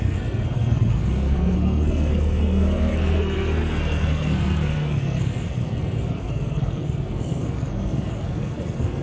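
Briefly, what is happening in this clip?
Motor vehicle engines running in nearby road traffic, a steady low hum throughout.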